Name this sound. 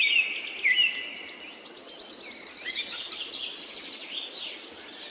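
bird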